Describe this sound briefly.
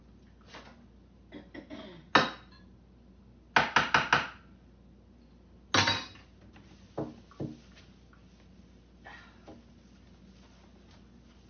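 Dishes and utensils clinking and knocking in a stainless steel sink as they are scrubbed with the tap shut off.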